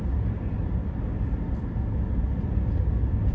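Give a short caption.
Steady low rumble of road and engine noise inside the cab of a Ram pickup truck driving at moderate speed.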